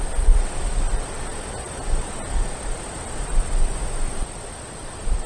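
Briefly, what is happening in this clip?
Insects trilling steadily in a high, even drone across a summer meadow and woods, with intermittent low rumbles coming and going underneath.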